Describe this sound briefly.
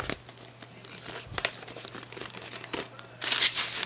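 Paper tube and tape being handled.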